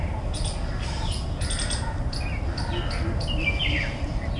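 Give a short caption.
Small birds chirping in the surrounding scrub.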